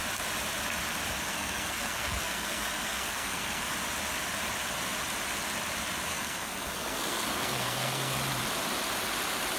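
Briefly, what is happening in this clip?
Water from a fountain's rows of fine jets falling and splashing into its basin, a steady rushing patter like rain.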